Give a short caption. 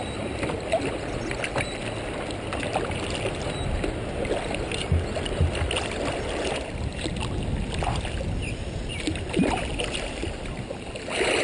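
Kayak paddle strokes splashing and dripping in slow creek water, with water lapping at the plastic hull.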